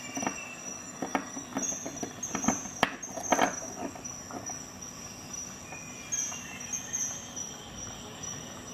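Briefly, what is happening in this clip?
Sharp metallic clicks and brief ringing scrapes from a stainless-steel multitool being opened and handled, in two busier spells, over a steady high-pitched whine.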